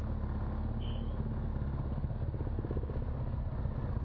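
BMW R1200 GS Adventure's boxer-twin engine running steadily at low revs as the bike rolls slowly along.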